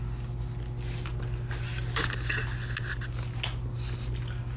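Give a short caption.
A person chewing a bite of fresh stone fruit close to the microphone.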